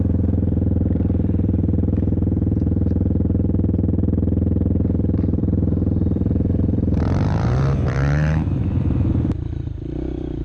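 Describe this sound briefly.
Yamaha TTR230 dirt bike's engine running under way over rough grass.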